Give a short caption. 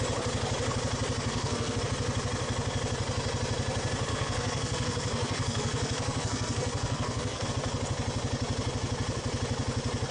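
ATV engine running at low revs as the quad crawls along.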